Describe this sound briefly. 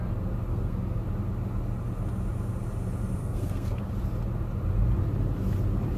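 Low rumble of a double-stack container freight train's last cars passing and fading away, heard from inside a stopped car.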